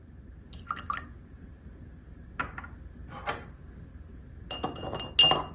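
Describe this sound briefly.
A few light clinks of a utensil against a bowl.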